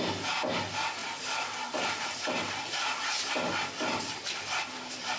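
Hands rubbing and rolling damp semolina against a tray in repeated sweeping strokes, a gritty scraping about once or twice a second: the semolina is being hand-rolled into the large grains of berkoukes.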